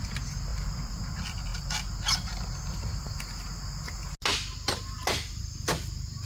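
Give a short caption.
Steady forest insect drone, with a few creaks and scrapes from bamboo panels being handled.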